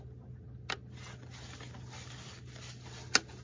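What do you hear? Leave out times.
Scattered light clicks and taps as photocards and a clear plastic case are handled.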